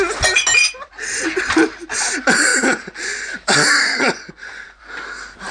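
Men's voices laughing and letting out breathy, wordless shouts in short bursts during a scuffle.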